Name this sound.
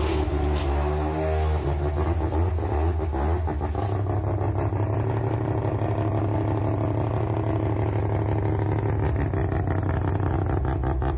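truck engine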